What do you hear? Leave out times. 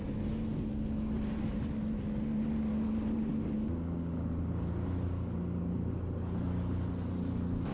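Personal watercraft engine running at speed over choppy water, with water rushing past the hull and wind buffeting the microphone.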